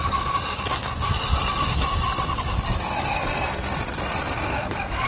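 Axial Wraith 1.9 RC rock crawler's electric motor and geartrain whining steadily as it crawls over dirt, the pitch wavering slightly with the throttle, over a low rumble.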